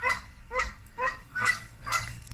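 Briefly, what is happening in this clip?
A flock of Canada geese honking over and over.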